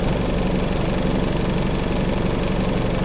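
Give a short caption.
2005 Isuzu D-Max's 3.0-litre four-cylinder turbo-diesel idling steadily, just started on its newly replaced starter motor.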